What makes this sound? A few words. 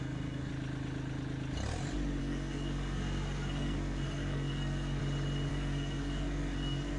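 tractor engine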